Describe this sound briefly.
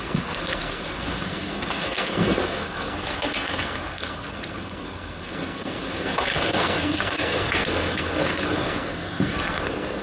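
Footsteps over a gritty, debris-strewn concrete floor, with scattered small clicks and knocks.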